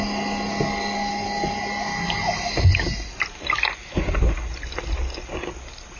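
An underwater camera rig being hauled out of a lake beside a boat. A steady hum with a few held tones is heard through the housing until about two and a half seconds in. Then comes one loud knock, followed by a run of bumps and water sloshing as the housing knocks against the hull, fading away.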